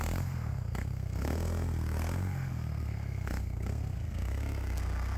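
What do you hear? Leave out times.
Off-road motorcycle engine revving on a dirt track.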